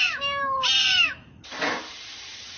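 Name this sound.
cat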